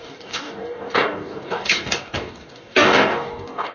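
Foosball table in play: a string of sharp knocks and clacks from the ball and rods, with the loudest knock about three seconds in. The sound cuts off abruptly just before the end.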